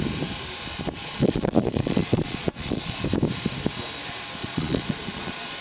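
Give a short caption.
Steam locomotive standing at the platform with steam hissing steadily and a faint steady whine, over irregular low rumbles.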